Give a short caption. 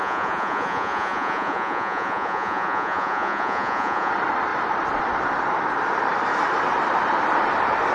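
City street traffic.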